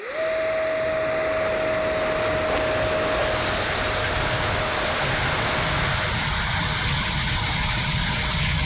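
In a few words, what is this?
ducted fan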